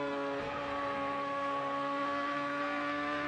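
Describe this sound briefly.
A 2018 Yamaha R6's inline-four engine through an Akrapovic full-system exhaust, ridden hard on track. Its pitch climbs and falls again and again with the throttle and the gear changes.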